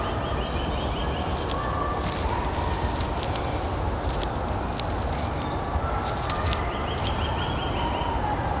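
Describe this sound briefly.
Outdoor ambience: a steady low rumble like distant traffic.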